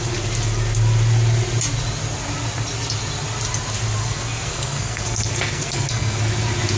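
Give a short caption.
Bread pakoras deep-frying in hot oil: a steady sizzle with scattered small pops and crackles of spattering oil, over a low steady hum.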